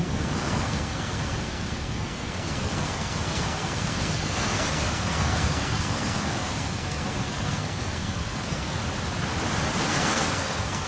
Bauhausplatz, Ziebigk, Dessau-Roßlau, Deutschland - Gewitter am Bauhausplatz | thunderstorm at bauhausplatz
Prasselnder Regen auf einer Balkonüberdachung, der Wind peitsch Regen gegen Gebäude und Bäume, ein großer Birnbaum biegt sich im Wind, Donner |
pattering rain on an balcony canopy, storm blows rain against houses and trees, a big bear bends in the wind, growling thunder